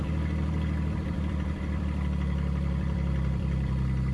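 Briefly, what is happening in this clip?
Jeep Cherokee XJ 4.0-litre inline-six.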